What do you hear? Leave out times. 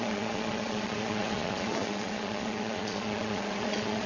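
Ford Grand Marquis V8 engine idling with a steady hum.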